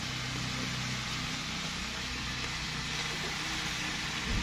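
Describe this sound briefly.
Green beans and pork sizzling steadily as they stir-fry in a wok.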